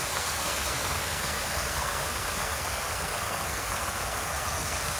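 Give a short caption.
Waterfall: a steady, loud rush of falling water that starts suddenly and runs on without a break.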